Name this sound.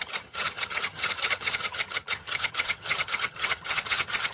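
mechanical clicking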